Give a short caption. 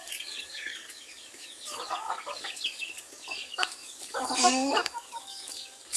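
A flock of chickens, hens and roosters, clucking in short, irregular calls, with busier spells where several birds call at once.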